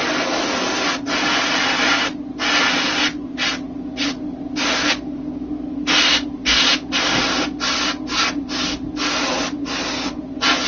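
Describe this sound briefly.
Paint sprayer hissing in triggered bursts.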